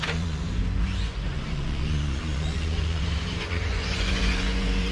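Small electric Tamiya M-chassis RC cars racing on asphalt: a high motor-and-tyre whine that swells a few seconds in as a car passes, over a steady low hum.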